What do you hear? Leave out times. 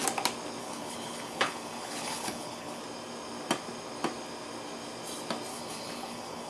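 Light clicks and taps of a plastic gelatin mold against a ceramic plate as the mold and plate are flipped over and handled to turn out the gelatin.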